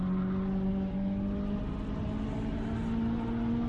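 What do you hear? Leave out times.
Renault Clio 3 RS 197's naturally aspirated two-litre four-cylinder engine pulling hard uphill, heard from inside the cabin.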